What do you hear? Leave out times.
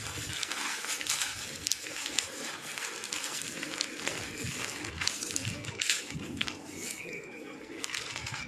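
Metallic foil gift wrap crinkling and tearing as it is pulled off a present by hand, a dense run of irregular crackles and rustles.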